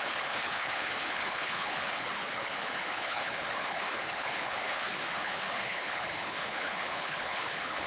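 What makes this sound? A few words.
rain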